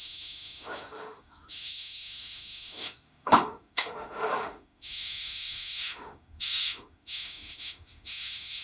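Airbrush spraying paint onto a T-shirt in short, repeated bursts of high hiss, starting and stopping as the trigger is worked, about six bursts in all.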